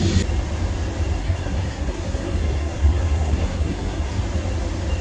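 Passenger train running steadily, heard from inside the coach: a low, even rumble with a faint hiss. A louder sound in the first half second cuts off abruptly.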